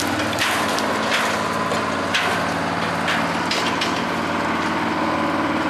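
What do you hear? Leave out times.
Bucyrus-Erie 22B cable shovel's engine running steadily while working a clamshell bucket.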